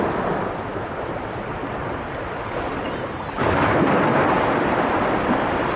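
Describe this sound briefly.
Surf.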